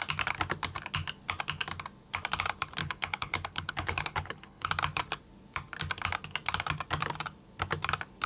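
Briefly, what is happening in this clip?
Touch typing on a Skyloong mechanical keyboard.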